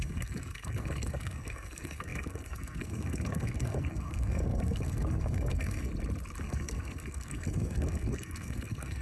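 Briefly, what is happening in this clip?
Water trickling steadily from a spring-fed fountain. Over it come irregular low bumps and rustles close to the microphone.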